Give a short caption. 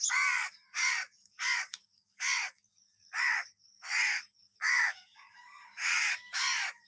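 House crows cawing over and over.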